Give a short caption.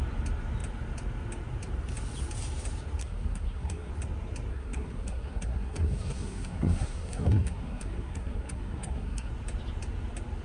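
A car driving on a wet road in the rain.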